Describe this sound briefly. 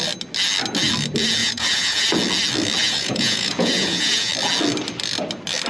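Spinning reel's drag ratcheting steadily as a hooked fish pulls line against the hard-bent rod, with occasional low thumps.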